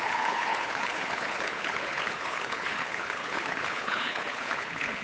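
Audience applauding steadily, a dense patter of many hands, easing off a little near the end.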